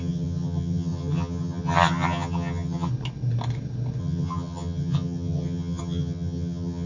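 A small plastic bag crinkling and rustling as fingers pick at it, with scattered light crackles and a louder crinkle about one and a half seconds in, over a steady low hum.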